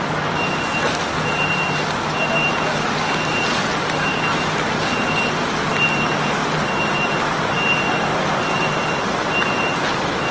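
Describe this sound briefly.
Heavy-haulage truck's reversing alarm beeping at an even pace, a single high tone, over the low steady running of the truck's diesel engine as the multi-axle low-loader creeps along.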